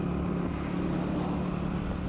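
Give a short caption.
Small motorcycle engine running steadily at cruising speed, heard from the rider's seat with wind and road noise. The engine's pitch holds nearly level, with a few small shifts.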